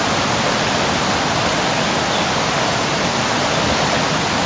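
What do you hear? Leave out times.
Shallow, fast-flowing river rushing over rocks and small rapids: a steady, even wash of running water.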